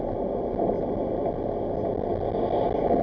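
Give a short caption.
Car interior road noise in heavy rain: a steady rushing of tyres on a wet road and rain on the windscreen, with scattered light clicks.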